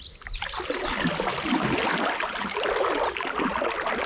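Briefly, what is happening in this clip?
Kayak paddling: water dripping and trickling off the paddle blades with light clicks and knocks.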